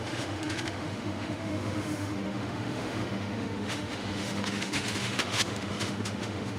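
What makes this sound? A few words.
machine hum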